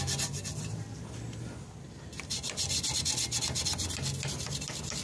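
Small bristle acid brush wet with Lime Away scrubbing rust on chrome motorcycle exhaust in quick back-and-forth strokes. The scrubbing stops for about a second and starts again past the halfway point.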